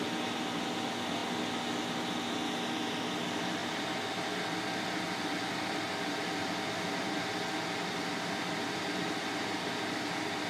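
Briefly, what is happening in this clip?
Steady mechanical hum with a constant pitched tone running underneath, unchanging throughout.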